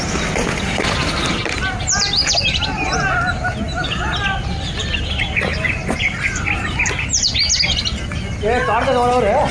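Birds chirping and calling, many short high chirps, over faint outdoor background noise, with a sharp click about half a second in. A person's voice starts up near the end.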